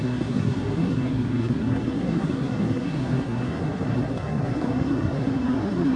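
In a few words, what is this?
vehicle engine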